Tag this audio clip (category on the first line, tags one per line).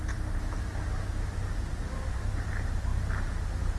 Soundscapes > Nature
phenological-recording
modified-soundscape
artistic-intervention
sound-installation
natural-soundscape
Dendrophone
nature
soundscape
alice-holt-forest
data-to-sound
field-recording
raspberry-pi
weather-data